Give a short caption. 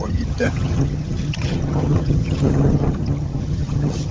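Gusty wind buffeting the microphone: a low rumble that rises and falls.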